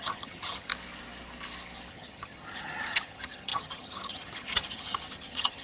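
Fingers rubbing and pressing on die-cut cardstock to work the cut pieces free: faint paper scratching with scattered light clicks.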